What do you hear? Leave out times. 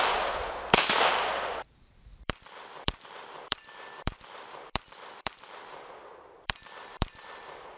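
Glock 44 .22 LR pistol firing. Two loud shots come first, each with a long ringing echo.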